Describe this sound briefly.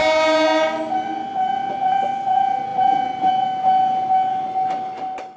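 Railway level-crossing alarm (Nippon Signal) ringing in a steady repeating pattern.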